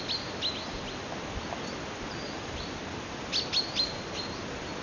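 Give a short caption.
A bird calling.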